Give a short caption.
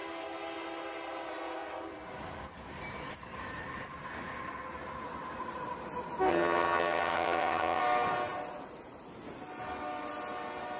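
Union Pacific freight locomotive's air horn sounding the grade-crossing signal of long, long, short, long.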